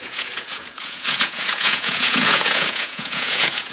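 Paper wrapping being unwrapped and crumpled by hand, a continuous crinkling rustle with many sharp crackles.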